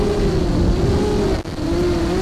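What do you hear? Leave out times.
FPV racing quadcopter's brushless motors and propellers whining loudly, the pitch rising and falling as the throttle is worked.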